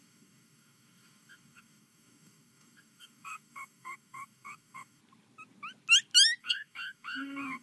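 Young Pomeranian puppy squeaking and whimpering: a run of short, high, rising squeaks, about three a second, from about two and a half seconds in, then two loud yelps and longer whines near the end.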